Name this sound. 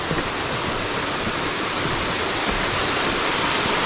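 stream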